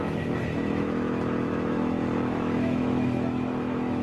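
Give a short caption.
A road roller's (steamroller's) engine running steadily at a constant pitch.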